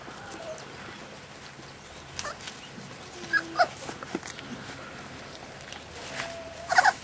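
Five-week-old Staffordshire Bull Terrier puppies giving short, squeaky yips and whines, loudest in a cluster about seven seconds in, with scattered small clicks and knocks between them.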